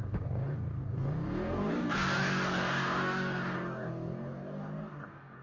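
Subaru Impreza WRX's turbocharged flat-four revving up, then a hard launch with the tyres spinning in a loud screech for about a second and a half as the car accelerates away, the sound falling off near the end.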